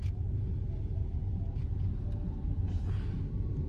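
Steady low rumble of a car heard from inside its cabin, with a brief soft hiss about three seconds in.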